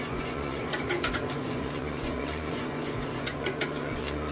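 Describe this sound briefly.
Wire whisk stirring and scraping continuously around a stainless steel saucepan, with scattered light clicks of the wires against the pan, as water chestnut starch slurry thickens in hot syrup. A steady low hum runs underneath.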